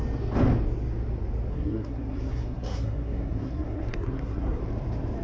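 Electric commuter train starting to pull out of a station, heard from inside the car: a short loud burst about half a second in, then a steady low rumble as it gets under way.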